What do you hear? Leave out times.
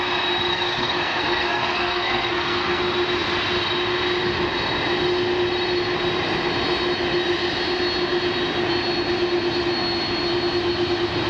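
Boeing 747-400ERF freighter's four jet engines running at taxi power: a steady rushing noise carrying a high whine and a lower steady hum.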